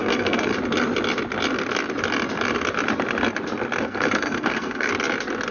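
Large plastic toy dump truck pushed along the ground, its plastic wheels rolling with a steady rumbling rattle.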